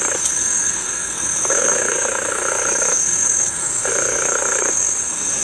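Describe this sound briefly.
Steady high-pitched insect chorus.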